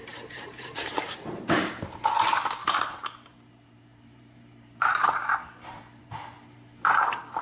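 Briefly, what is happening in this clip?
Utensils and containers clinking and knocking against a stainless steel mixing bowl as protein pancake batter ingredients go in, in scattered sharp knocks with short gaps.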